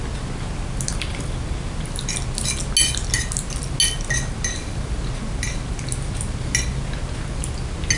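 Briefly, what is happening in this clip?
Metal fork clinking and scraping against a ceramic plate as fried potatoes are picked up, with some chewing. Scattered light clinks.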